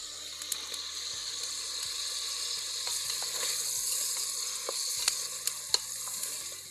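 Chicken pieces sizzling in a little hot oil in an aluminium pot, the sizzle growing louder as the lid comes off at the start. A wooden spatula stirs the meat, with a few sharp taps against the pot around the middle. The sizzle dies down near the end.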